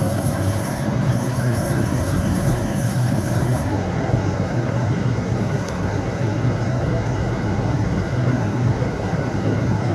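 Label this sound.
CNC lathe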